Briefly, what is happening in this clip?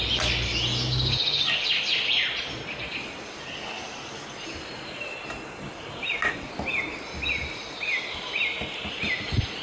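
Many small birds chirping and twittering continuously in quick, high, downward-sliding notes. Two sharp knocks cut through.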